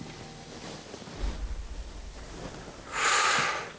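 A person blowing out a short, hissy breath near the end, after a low rumble about one and a half seconds in.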